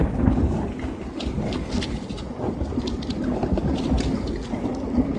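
Wind buffeting the microphone of a bicycle-mounted camera, with tyre noise on wet asphalt and scattered light clicks and rattles from the bike. The rumble is strongest at the very start.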